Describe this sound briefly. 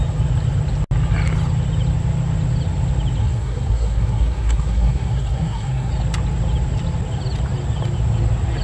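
Open-field ambience: a steady low rumble of wind on the microphone, with faint high chirps scattered through and a thin steady high-pitched whine.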